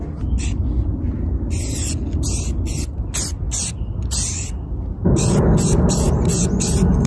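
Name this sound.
spray can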